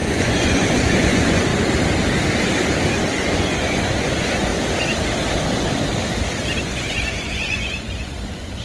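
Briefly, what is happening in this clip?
Small waves washing onto a sandy beach, with wind buffeting the microphone.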